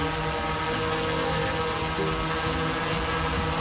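Autel EVO II Pro quadcopter hovering overhead, its four propellers giving a steady many-toned buzz, with small shifts in pitch now and then as the motors adjust to hold position.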